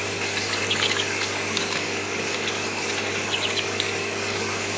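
Ducklings giving a few short, scattered peeps over a steady low hum.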